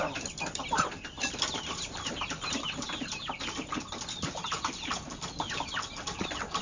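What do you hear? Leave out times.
Chickens clucking now and then, over a constant patter of small clicks and scratches.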